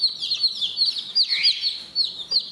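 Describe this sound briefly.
A brood of Brahma chicks peeping nonstop, many short high-pitched peeps overlapping.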